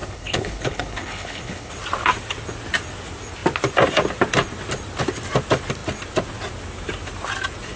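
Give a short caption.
Bamboo poles knocking and clattering as they are handled, tapped and stacked into place, in irregular single knocks and short clusters of several.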